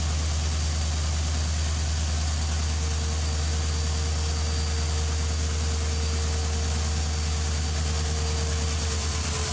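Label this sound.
diesel locomotive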